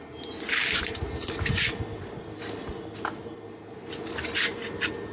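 Cooling fans of a Kings 1500 W pure sine wave inverter running steadily, working hard under the load of a 1600 W coffee machine that is heating up. Short hissing splutters come through about a half to one and a half seconds in, and several sharp plastic clicks follow as the machine's parts are handled.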